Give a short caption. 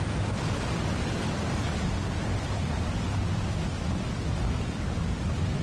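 Steady rush of flowing floodwater, an even hiss over a low rumble.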